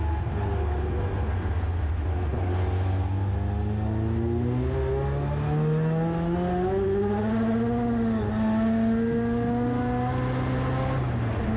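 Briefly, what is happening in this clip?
Mazda RX-7 race car's rotary engine running hard on track.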